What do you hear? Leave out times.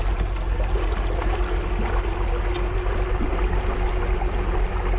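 Steady hum of small boat motors moving off across the water, over a constant rush of water and wake.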